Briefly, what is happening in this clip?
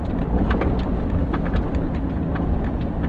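Car driving slowly over a rough dirt track, heard from inside the cabin: a steady low engine and road rumble with scattered knocks and rattles.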